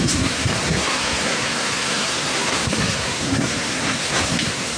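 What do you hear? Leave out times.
Strong wind buffeting the microphone.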